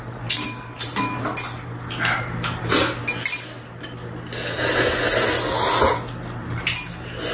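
Chopsticks clicking and clinking against bowls while ramen is eaten, with a loud noodle slurp lasting over a second about four and a half seconds in. A steady low hum sits underneath.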